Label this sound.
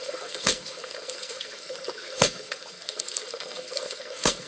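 clicks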